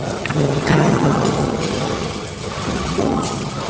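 A heavy thud about a second in, followed by footsteps and a few knocks on a wooden parquet floor, with low murmuring voices in a large room.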